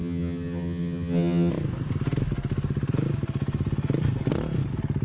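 Dirt bike engine running at low revs under light throttle while the rider holds a slow wheelie, its even firing broken by a few brief rises and falls in revs as the throttle is worked.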